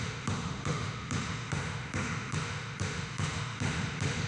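Basketball dribbled one-handed on a gym floor in a steady V dribble, the ball going front to back, about two and a half bounces a second.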